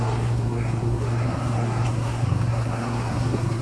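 Small waves lapping against a rocky lakeshore, under a steady low drone.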